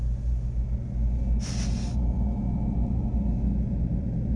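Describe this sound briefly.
Cooling fan behind the mirror of a Meade 10-inch Lightbridge telescope running steadily: a low hum with a faint high whine.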